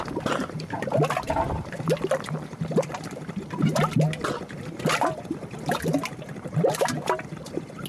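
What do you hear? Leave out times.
Mud volcano bubbling.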